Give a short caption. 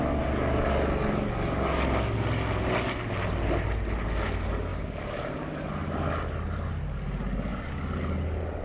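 Avro Anson 19's twin Armstrong Siddeley Cheetah seven-cylinder radial engines and propellers running steadily.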